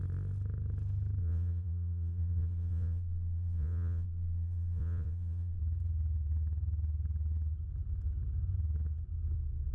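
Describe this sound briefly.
Can-Am Commander side-by-side's engine running at a low, steady speed on a rough trail.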